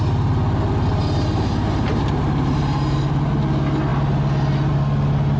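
Old Bobcat skid steer's gasoline engine running steadily, loud and close. It is running on three cylinders, which the mechanics put down to a bad distributor reluctor.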